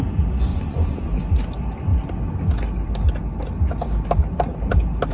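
Light, irregular clicks and taps of a plastic spoon in an ice-cream cup over a low, steady rumble.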